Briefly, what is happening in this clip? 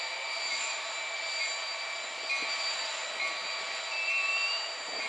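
Freight train led by a Union Pacific diesel locomotive rolling past at low speed, pulling out of the yard. A steady high-pitched whine and squeal runs throughout.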